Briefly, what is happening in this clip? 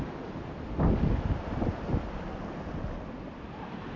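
Shallow mountain river rushing over boulders in a steady watery roar.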